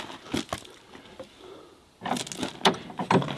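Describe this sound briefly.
Hi-Lift farm jack clacking as its handle is pumped under load, raising one skid of a heavy timber shed.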